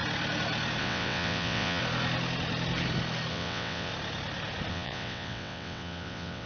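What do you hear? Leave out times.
Ford Ranger pickup's diesel engine running at low revs as the truck crawls over steel ramps.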